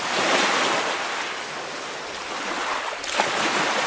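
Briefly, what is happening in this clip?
Soft surf washing ashore.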